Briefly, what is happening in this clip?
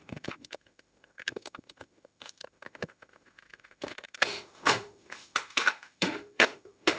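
Scattered clicks, scrapes and knocks of a plastic gel-blaster drum magazine being put back together by hand: the cover pressed on and its screws driven in with a small screwdriver.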